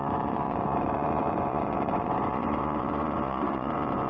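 Small two-stroke gas engine of a 1/5-scale RC truck running steadily as the truck rolls across grass, easing off slightly near the end.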